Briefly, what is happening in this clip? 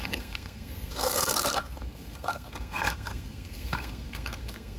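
Plastic ladle scraping and knocking against a metal cooking pot and a bowl as food is dished out.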